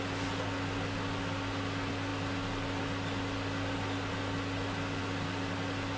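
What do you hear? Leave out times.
Steady low hum of background machinery and room tone.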